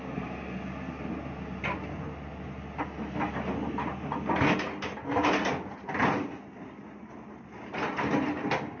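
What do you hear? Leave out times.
Sany 350 crawler excavator's diesel engine running steadily while it works.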